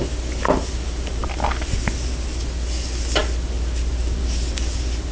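Crochet hook and yarn being worked by hand while making double crochet stitches: faint scattered clicks and rubbing, over a low steady hum.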